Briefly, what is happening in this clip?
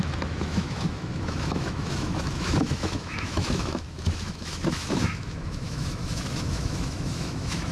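Wind buffeting the microphone in a steady low rumble.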